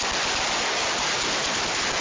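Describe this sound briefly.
A string of firecrackers going off.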